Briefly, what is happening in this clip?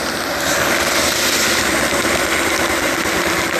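Steady rain with scattered drops ticking close by, over a low steady hum.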